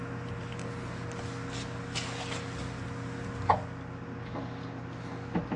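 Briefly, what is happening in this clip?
Small clicks and rustles of electrical wires and a light's plug being handled and joined by hand.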